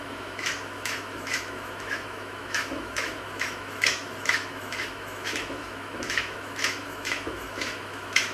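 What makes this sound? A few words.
spice container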